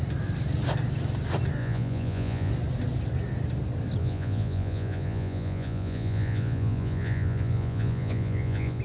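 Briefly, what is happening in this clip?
Rural outdoor ambience: a steady high-pitched insect drone over a low hum.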